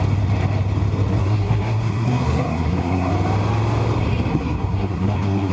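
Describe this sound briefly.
Dirt modified race car's engine heard from inside the cockpit during a race, running loud and steady, its pitch dipping and rising a little now and then.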